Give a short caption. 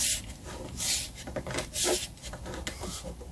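Short, faint scrapes and rubs as a red plastic air filter is turned by hand into the threaded intake of a Parkside 24-litre air compressor's head, plastic threads grinding with each twist.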